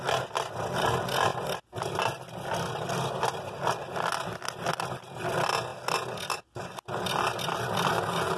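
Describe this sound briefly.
Scroll saw running, its reciprocating blade cutting through a thick wooden block with a steady rasping scrape. There are several very brief breaks in the sound.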